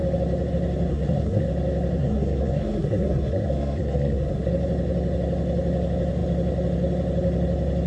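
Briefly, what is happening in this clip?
A fishing boat's diesel machinery running steadily: a constant low drone with no change in speed.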